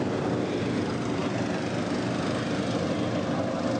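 Petrol-engine inflator fans running steadily, blowing cold air into hot-air balloon envelopes.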